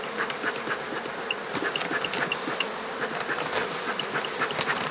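Honeybee colony buzzing steadily in an opened, smoked hive, with scattered small ticks throughout.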